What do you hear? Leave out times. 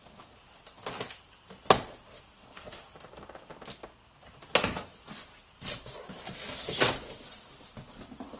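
Large cardboard shipping box being opened by hand: tape torn and flaps pulled and pushed open, a run of irregular sharp clicks, rips and scrapes.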